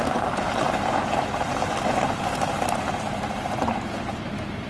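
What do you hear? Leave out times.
A campervan's engine running.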